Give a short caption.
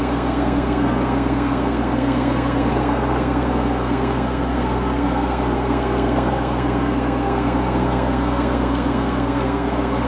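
Summit TX25 compact tractor's diesel engine running steadily while its loader grapple lifts and drags downed pine limbs.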